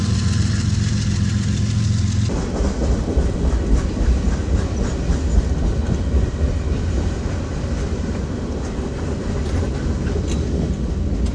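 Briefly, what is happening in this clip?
Freight train passing.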